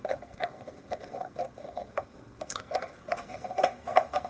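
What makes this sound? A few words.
microscope parts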